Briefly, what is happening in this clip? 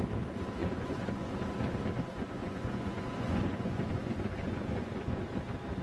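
Honda Gold Wing 1800's flat-six engine running steadily at cruising speed, with wind rushing over the microphone.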